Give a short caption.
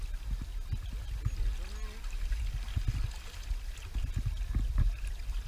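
Estuary water washing at the shoreline, with a low rumble that rises and falls.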